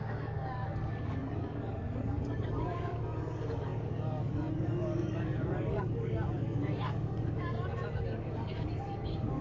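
Indistinct talk from several people around, over a steady low hum.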